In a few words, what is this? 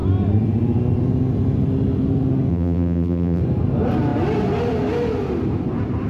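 motorcycle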